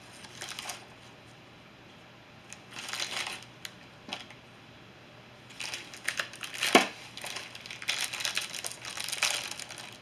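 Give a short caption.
Foil-lined paper cookie wrapper being torn open and crinkled in short, irregular bursts, with quiet gaps between.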